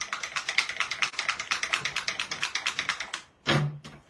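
A paint bottle being shaken: a fast, even rattle of about eight or nine clicks a second that stops a little before the end, followed by one short clack.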